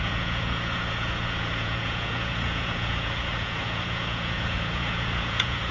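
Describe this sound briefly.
A fishing boat's engine running steadily with an even low hum, and one sharp click late on.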